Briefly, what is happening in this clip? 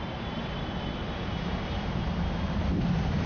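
Boeing 777F freighter landing and rolling out along the runway, heard through its GE90 engines.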